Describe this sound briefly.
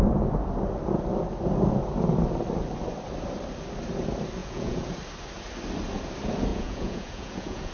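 A deep rolling rumble over a steady hiss, like a thunderstorm, opening the studio recording.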